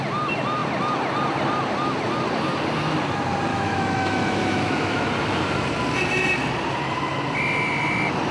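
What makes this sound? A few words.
siren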